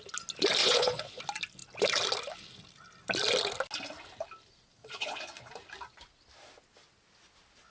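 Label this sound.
water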